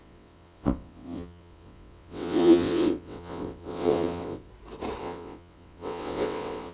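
A sharp knock about a second in, then four bursts of scraping as a homemade Coke-can Stirling engine's tin-can base is turned around on a countertop by hand.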